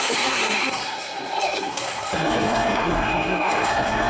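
Voices shouting over a phone-recorded street scene, with a loud, sharp bang right at the start.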